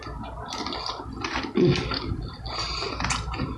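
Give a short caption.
Cooked Dungeness crab being pulled apart by hand: small wet clicks, crackles and squishes of shell and meat.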